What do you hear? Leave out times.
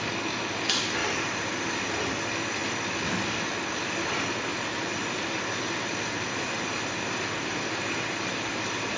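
Desktop mosaic-tile assembly robot running with a steady mechanical hum as it picks and places tiles, broken by three short sharp sounds.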